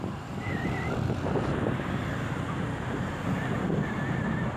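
A motorbike riding steadily along a road: a continuous rush of engine, tyre and wind noise with wind buffeting the microphone.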